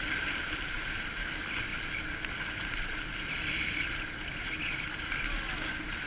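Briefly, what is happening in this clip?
Fast river water rushing around a kayak running a high-water river, with splashes from the waves and paddle strokes.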